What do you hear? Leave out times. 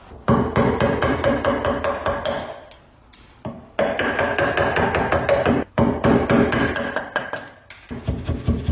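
Hand tools cutting a small wooden block held in a vise. Several long runs of rapid back-and-forth cutting strokes.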